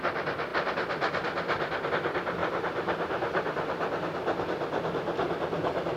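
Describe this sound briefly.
Steam train working hard up a grade, its exhaust and running noise growing steadily louder as it comes nearer.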